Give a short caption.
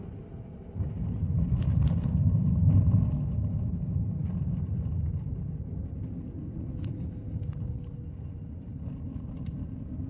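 Car interior driving noise: engine and tyre rumble heard from inside the cabin, its loudness rising and falling a few times.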